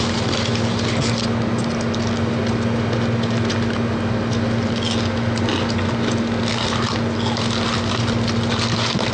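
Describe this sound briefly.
Eating sounds: scattered crackles, crinkles and clicks of hands handling fried chicken and paper wrappers and boxes, with biting and chewing.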